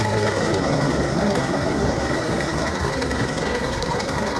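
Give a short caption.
Pair of Class 37 diesel locomotives with English Electric V12 engines running steadily at idle, with a thin, steady high whine over the engine noise.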